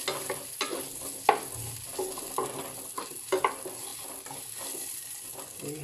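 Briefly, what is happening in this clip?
Chopped onion and garlic frying in olive oil in a pan, sizzling, while a utensil stirs them with many quick scrapes and clicks against the pan.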